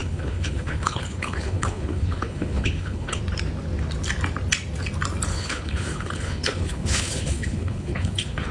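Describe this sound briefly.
Close-miked eating sounds: a person chewing food, with many short, irregular wet clicks and smacks, over a steady low hum.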